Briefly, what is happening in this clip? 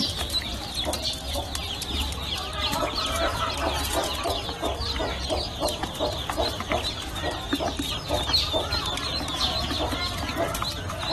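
A flock of Pekin ducklings peeping continuously, many short high-pitched peeps overlapping without a break.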